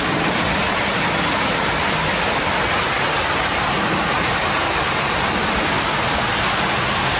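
Creek water pouring over a low concrete weir: a steady rushing that does not change.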